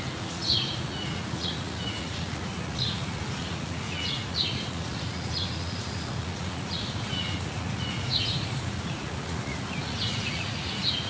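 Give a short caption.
Steady rain falling in a suburban neighbourhood, with small birds chirping in short, repeated calls throughout.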